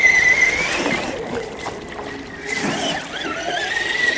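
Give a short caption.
An FTX Outback Fury 2.0 RC crawler's electric motor and gears whining, the pitch rising and falling as the throttle is worked, easing off briefly several times.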